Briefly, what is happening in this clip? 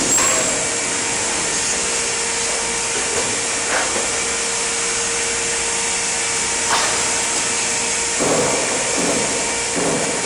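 Loud, steady machine noise from a hydraulic press brake running.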